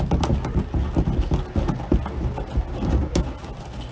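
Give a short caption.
Stiff poly deco mesh rustling and crinkling as it is rolled and scrunched by hand into ruffles on a cutting mat, with many small irregular crackles and clicks.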